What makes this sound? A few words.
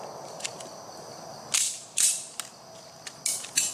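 pistol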